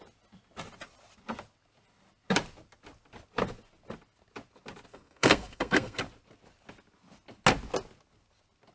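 Plastic lower dash trim panel of a 1998 Dodge Caravan being handled and pressed into place under the steering column: scattered clicks, knocks and rattles of plastic, with a sharper knock near the end.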